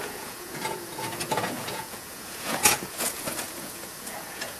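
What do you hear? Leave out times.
Small live-steam locomotive hissing steadily, with several sharp metallic clicks and knocks as it is worked on.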